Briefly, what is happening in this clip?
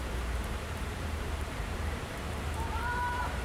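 Steady rain falling in a small thunderstorm.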